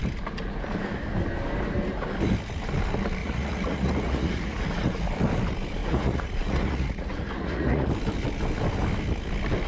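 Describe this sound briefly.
Specialized Turbo Levo electric mountain bike ridden along a dirt trail: continuous tyre rumble, with the frame and chain rattling over bumps and wind buffeting the action-camera microphone.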